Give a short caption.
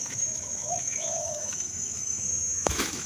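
Steady high-pitched insect drone.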